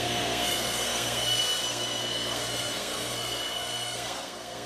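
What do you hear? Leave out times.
Table saw running as it cuts a plywood offcut, the blade and motor making a steady noise with a high whine through the cut.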